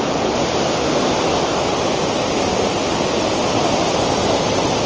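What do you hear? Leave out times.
Waterfall: a steady, even rush of falling water, thunderously loud.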